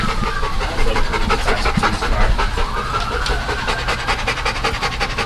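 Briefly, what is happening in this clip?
Golden retriever panting rapidly in a quick, even rhythm.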